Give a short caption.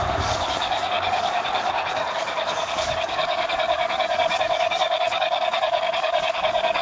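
O gauge model steam locomotive and coaches running along garden track: a steady high whine with rapid clicking from wheels over the rails.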